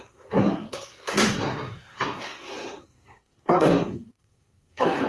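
Objects being handled and put down on a wooden table, a series of irregular knocks and clunks. The loudest come near the start and about three and a half seconds in.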